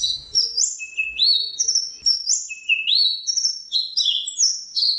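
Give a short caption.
Orange-headed thrush (anis merah, punglor) singing non-stop in the 'teler' style: an unbroken run of short, high phrases, each a rapid string of repeated notes, jumping from pitch to pitch with hardly a pause.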